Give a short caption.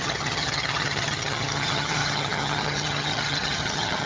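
1955 Minneapolis-Moline UB Special's four-cylinder diesel engine running steadily under heavy load, pulling a weight-transfer sled.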